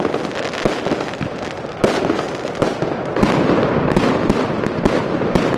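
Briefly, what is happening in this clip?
Aerial fireworks bursting overhead.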